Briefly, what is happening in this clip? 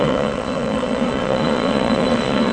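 Antares rocket's two AJ26 first-stage engines at ignition and liftoff.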